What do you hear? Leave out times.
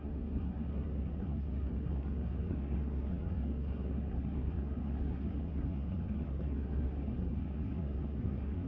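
Heavy diesel engine idling steadily.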